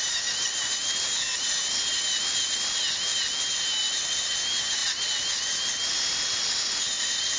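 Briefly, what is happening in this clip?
Corded electric drill running steadily with a wire wheel in its chuck, scrubbing rust off an old steel C-clamp pressed against it. The sound is a steady high whine over a harsh, hissing scrape.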